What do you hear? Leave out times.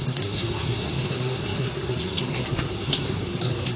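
Chicken pakora pieces deep-frying in hot oil in a wok: continuous sizzling with many scattered sharp pops and crackles, over a steady low hum.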